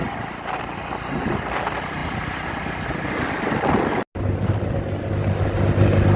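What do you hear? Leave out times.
Wind rushing over the microphone of a moving motorcycle, with the bike's engine running underneath.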